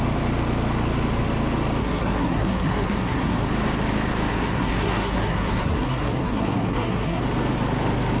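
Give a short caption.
A motor vehicle's engine running steadily with a low hum, under road noise.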